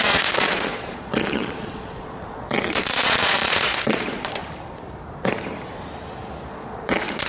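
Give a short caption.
Consumer fireworks going off.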